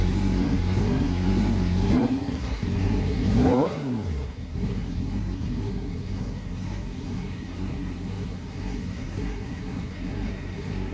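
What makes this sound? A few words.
motorcycle engine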